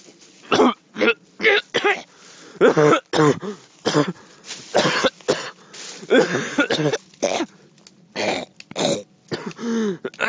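A man coughing, gagging and clearing his throat over and over in short fits while he tries to swallow a whole spiny thistle head.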